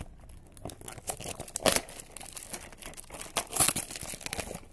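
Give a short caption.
Hands tearing open a cardboard Funko Mystery Minis blind box.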